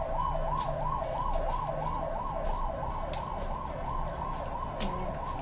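Emergency-vehicle siren in a fast yelp, its pitch sweeping up and down about three times a second over a low rumble. A few faint clicks of chewing come through on top.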